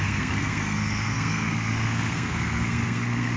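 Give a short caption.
Road traffic with a city bus passing close by, its engine humming low over steady traffic noise.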